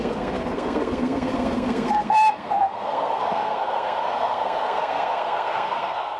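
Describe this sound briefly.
Steam locomotive running with its train, the sound fading in and later fading out.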